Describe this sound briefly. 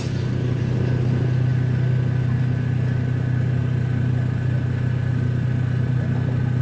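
Steady low engine drone, holding one even pitch without revving.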